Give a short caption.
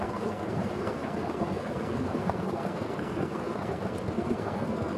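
Water pouring from an arched stone outlet and splashing into a foaming pool below, a steady rush of falling and churning water.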